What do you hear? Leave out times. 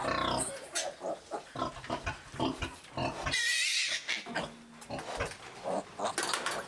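Newborn piglets squealing and grunting.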